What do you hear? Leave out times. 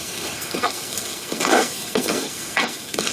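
A cooking utensil scraping and knocking in a pan as food is stirred over a frying sizzle.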